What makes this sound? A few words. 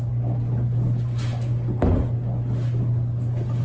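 microwave door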